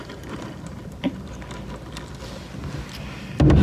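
Milk pouring from a plastic gallon jug onto cereal in a bowl, a faint steady splashing. Near the end there is a loud knock.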